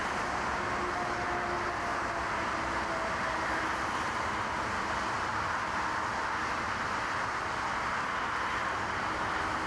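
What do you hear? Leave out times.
Steady roar of a landing wide-body twin-jet airliner mixed with road traffic noise, with faint tones that slowly fall in pitch.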